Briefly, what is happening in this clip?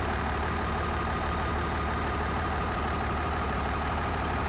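Caterpillar 3412 V12 diesel engine running loud and steady.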